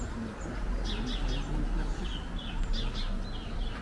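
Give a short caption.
Small birds chirping and twittering in quick, separate calls throughout, over a low, uneven rumble.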